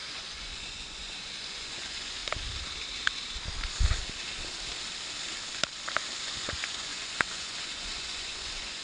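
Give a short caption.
Waterfall pouring down close to the camera: a steady hiss of falling water and spray.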